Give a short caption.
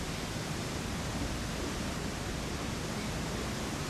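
Steady rushing of river water below the Iowa River dam, mixed with a freight train of tank cars and covered hoppers rolling across the steel girder bridge overhead.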